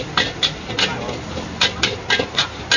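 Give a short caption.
Metal spatula striking and scraping a wok during stir-frying.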